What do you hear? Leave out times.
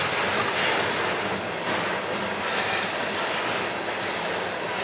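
Ballast hopper cars of a Herzog ballast train rolling past, a steady rumble of rail cars with their wheels clattering on the track.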